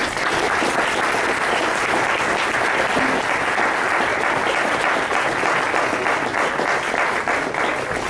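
Audience applauding steadily, a dense crowd of hand claps that eases slightly near the end.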